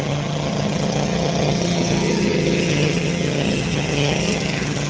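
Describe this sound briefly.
Diesel engine of a Volvo crawler excavator running under load as it lifts and swings a bucket of soil.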